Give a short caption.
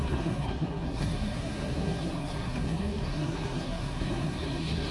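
Heavy diesel earthmoving machine running steadily at work, with a sharp metallic clank or knock now and then.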